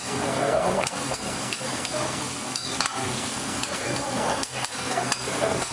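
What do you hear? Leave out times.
Okonomiyaki and noodles sizzling steadily on a steel teppan griddle.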